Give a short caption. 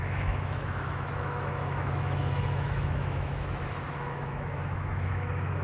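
Diesel locomotive engine running with a steady low drone.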